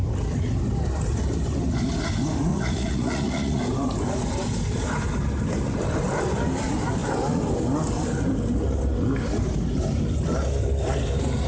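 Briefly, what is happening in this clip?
Many motorcycle, scooter and quad engines idling and revving together as a column of riders moves off, with people talking.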